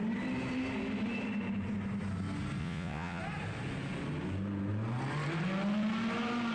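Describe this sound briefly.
Ferrari V8 supercars accelerating hard through a road tunnel, the echo of the tunnel around the engine note.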